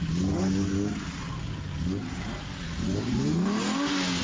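Motor vehicle engine revving up and down, its pitch rising and falling several times, with the longest climb peaking near the end.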